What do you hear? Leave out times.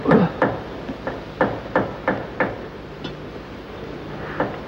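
A hand tool striking wood: about a dozen sharp knocks in quick groups of two to four.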